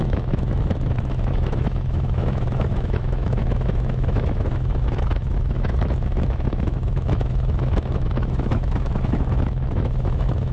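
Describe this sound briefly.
Cruiser motorcycle engine running steadily at cruising speed, a constant low hum, with wind rushing and buffeting across the microphone throughout.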